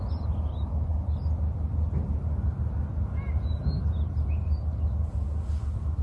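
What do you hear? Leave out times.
Scattered faint bird chirps and calls over a steady low rumble of outdoor ambience.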